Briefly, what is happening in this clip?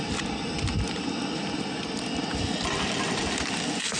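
Chicken breasts frying in butter in a stainless steel pan.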